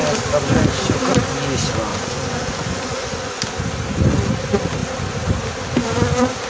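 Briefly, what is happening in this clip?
Honeybees buzzing steadily over an open hive full of bees, with scattered clicks and knocks as wooden comb frames are lifted out and set back in the hive body.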